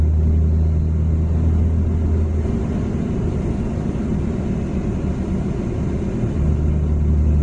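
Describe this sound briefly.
Steady low engine and road drone heard from inside a moving car's cabin.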